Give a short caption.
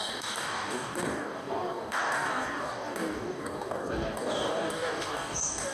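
Table tennis ball clicking back and forth between bats and table in rallies, each contact a short, bright ping. Voices carry through the hall between points.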